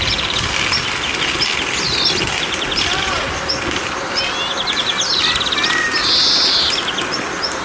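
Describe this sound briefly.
Outdoor ambience.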